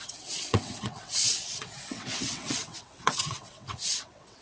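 Hands handling a plastic action figure and its effect part: faint rubbing and scraping of plastic, with a light click about three-quarters of a second in and another about three seconds in.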